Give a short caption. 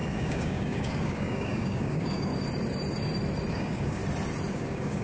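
Passenger train moving through a station, heard from inside the carriage: a steady low rumble of the wheels running on the rails.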